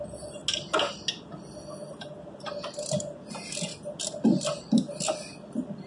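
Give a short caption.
Hand tools clicking and clinking on metal as the alternator bolts are worked, with a ratchet-like ticking and a few sharper knocks.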